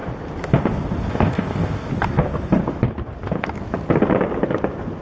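Aerial fireworks shells bursting in a string of sharp booms, irregularly spaced about half a second to a second apart. A rapid cluster of reports comes about four seconds in.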